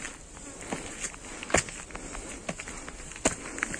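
Footsteps climbing stone steps through dry grass, irregular steps landing about once or twice a second, the loudest a little before the middle. Over them runs a steady high-pitched insect drone.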